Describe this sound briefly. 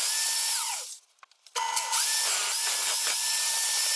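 Hitachi angle grinder running with its wheel grinding the tip of a drill bit spun in a metal lathe chuck, regrinding the bit to a 90-degree point for chamfering holes.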